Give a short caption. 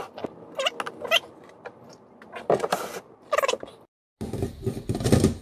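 Knocks and clatter of jars, a scoop and a plastic milk jug being handled and set down on a kitchen counter.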